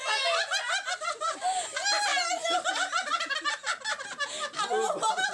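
Several people laughing hard at once, loud overlapping fits of laughter from more than one voice.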